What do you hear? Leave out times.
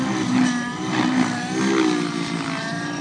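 Radio-controlled aerobatic model airplane's gas engine in flight.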